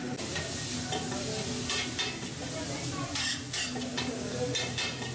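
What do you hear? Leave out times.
Chopped meat for tantuni sizzling on a wide, shallow steel pan while a spatula stirs it, scraping and clicking against the metal.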